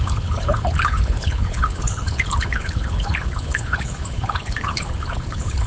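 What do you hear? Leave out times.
A small creek babbling faintly: a steady trickle of many small plinks and splashes, with a low rumble underneath.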